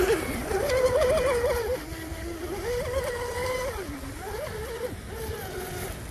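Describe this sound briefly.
An electric RC boat's SSS 2960 3000kv brushless motor running at speed across the water, its whine stepping up and down in pitch with the throttle and growing fainter as the boat pulls away.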